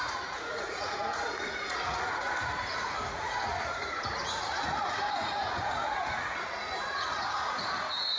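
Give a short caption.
Basketball bouncing on a hardwood gym floor during live play, with spectators' and players' voices and shouts echoing through a gymnasium.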